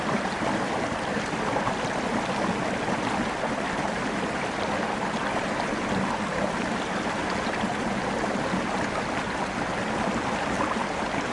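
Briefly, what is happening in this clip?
Steady, even rushing noise like running water.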